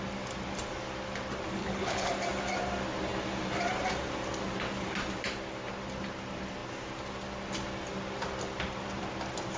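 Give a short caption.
A speed handle with a socket turning the bolts on an automatic transmission valve body: scattered light metallic clicks and ticks.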